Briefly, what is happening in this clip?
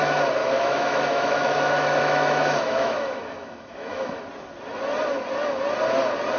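Power inverter's cooling fan running with a steady, slightly wavering whir.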